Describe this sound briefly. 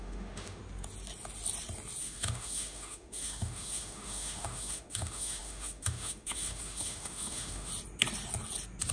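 A wooden spoon stirs dry sugar and agar powder in a glass bowl, with scraping and light clicks against the glass.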